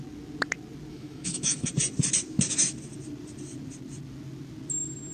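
Marker scribbling on a whiteboard in a quick run of short scratchy strokes about one and a half seconds in, with a couple of single clicks before and after, over a steady low hum.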